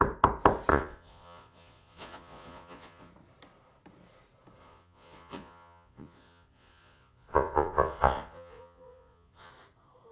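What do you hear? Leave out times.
Someone knocking hard on a wooden door.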